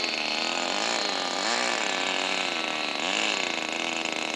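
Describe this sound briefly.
RC model airplane engine running at high, steady revs.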